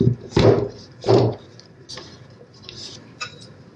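A metal cord-setting tool pushing the retaining cord into the groove of a wooden screen-printing frame: a few light clicks and knocks of the tool against the frame, two louder ones early, then fainter ticks.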